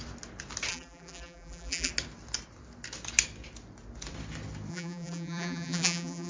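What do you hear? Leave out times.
Handling noise of thick jute rope in gloved hands: rubbing and scraping as it is worked around a wooden lamp stand.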